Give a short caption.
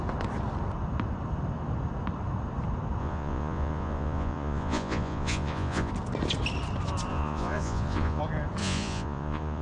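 Tennis balls struck by rackets and bouncing on a hard court during doubles rallies: a series of sharp pops in several bursts.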